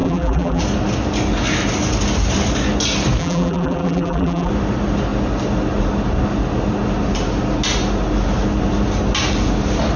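Cat rummaging in a kitchen drawer: scattered rattles and rustles from the drawer and a plastic bag it pulls out, over a steady low hum.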